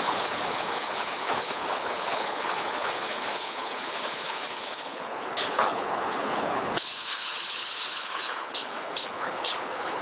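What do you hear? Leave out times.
R68 subway train arriving at an elevated station.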